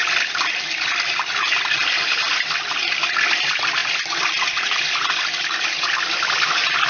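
Hand-cranked rotary egg beater whisking milk into beaten eggs in a bowl, its blades churning steadily through the liquid.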